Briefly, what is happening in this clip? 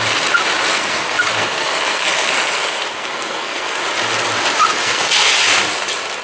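Road and wind noise from a car driving on an outdoor test track.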